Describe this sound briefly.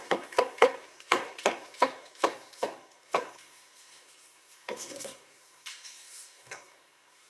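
Kitchen knife slicing mushrooms on a wooden cutting board.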